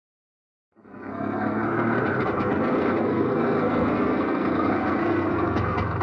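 Auto-rickshaw engine running as it drives up, starting abruptly about half a second in. Near the end its sound breaks into a quick, regular putter as it slows toward a stop.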